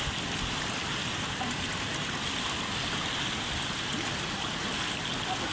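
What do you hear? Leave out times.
Fast-flowing mountain stream rushing steadily over rocks.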